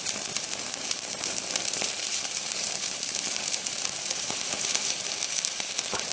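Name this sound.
welding arc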